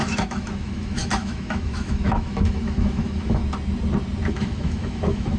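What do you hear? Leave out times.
A stuck airplane lavatory door being worked by its metal lever handle.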